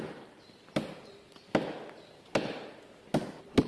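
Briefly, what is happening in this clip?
A homemade machete, made from a circular saw blade, chopping into a fallen tree trunk.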